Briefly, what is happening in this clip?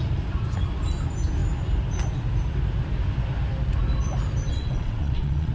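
Steady low outdoor rumble, like background traffic, with a few faint short high squeaks and ticks scattered over it.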